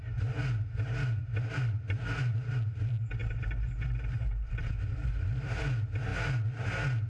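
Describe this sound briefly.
Dirt-track race car's engine running hard under racing load, heard loud from inside the roll-caged cockpit, with a steady low rumble.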